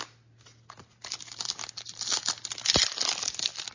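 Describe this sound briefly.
Foil wrapper of a 2005 SPX football card pack being torn open and crinkled as the cards are pulled out.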